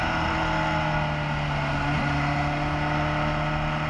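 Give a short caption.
Motorcycle engine running steadily under way, heard from on board the moving bike.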